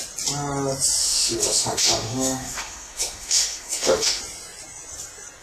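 Magic: The Gathering cards being handled on the table: several sharp card snaps and a short sliding rustle, with a person's voice mumbling briefly from about half a second in.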